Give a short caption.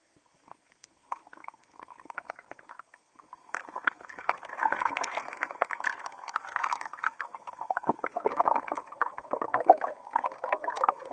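Underwater, through the camera.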